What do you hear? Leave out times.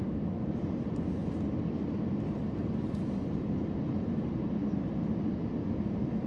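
Steady low roar of an Airbus A320's jet engines and airflow, heard inside the passenger cabin during the descent to landing.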